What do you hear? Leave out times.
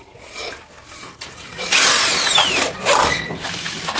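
Hammer tapping a chisel to pare a wooden window frame.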